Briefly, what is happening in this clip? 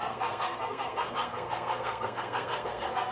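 O gauge model train cars rolling past on three-rail track, with a steady rumble and rapid clicking of the wheels over the rail joints.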